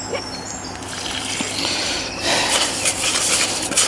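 A hand stirring small fishing pellets freshly wetted with water in a plastic bait tub: a soft gritty rustle of many small clicks that starts a little over halfway in.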